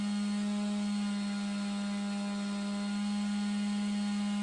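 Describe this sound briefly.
RC airplane's electric motor running at a steady speed under throttle, a loud even whine drawing about 5 amps through the redundancy power circuit under load test.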